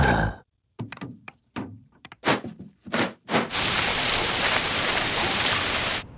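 A short thunk, a few scattered clicks and knocks, then a garden hose spray nozzle blasting water against a car door for about two and a half seconds before stopping suddenly.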